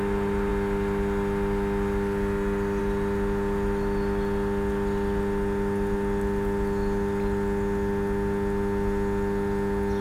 Am Sandhaus, Berlin-Buch, Deutschland - transformer station hum
former Stasi / GDR government hospital area, transformer station hum (still in operation)
(Sony PCM D50, DPA4060)
Berlin, Germany, 30 March, 14:15